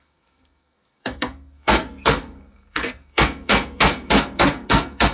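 Hammer blows driving a snapped wheel stud out of a Classic Mini's front drive flange: about a dozen sharp metal strikes, roughly three a second, starting about a second in, each ringing briefly.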